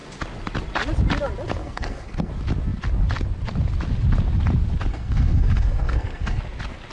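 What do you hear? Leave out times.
Irregular crunching and clicking of footsteps or tyres on dirt and loose gravel, with wind rumbling on the microphone.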